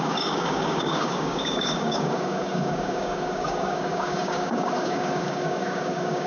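Water lapping and gurgling along a slow-moving small boat, with a faint steady motor hum that sets in about two and a half seconds in and a couple of light knocks.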